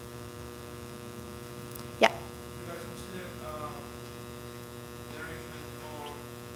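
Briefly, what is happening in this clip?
Steady electrical mains hum.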